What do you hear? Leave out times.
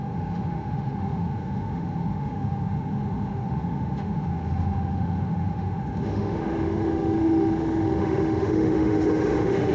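Jet airliner engines at an airport: a steady high whine over a low rumble.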